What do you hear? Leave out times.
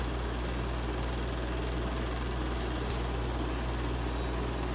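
Steady low background hum of running machinery.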